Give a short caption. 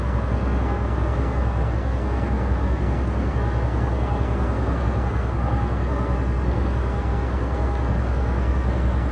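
Truck engine and tyre noise heard inside the cab at highway speed, a steady low drone.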